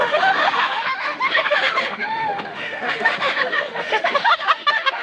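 A group of young men laughing and shouting all at once, several voices overlapping loudly.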